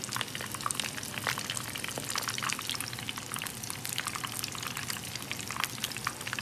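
Frozen lumpia (Filipino spring rolls) deep-frying in a pan of hot oil: a steady sizzle thick with small crackling pops. The oil is bubbling hard around the pale rolls, a sign they are not yet cooked through.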